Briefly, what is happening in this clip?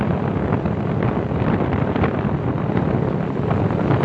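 Small motorcycle engine running steadily at cruising speed, with wind rumbling on the microphone over the engine's hum.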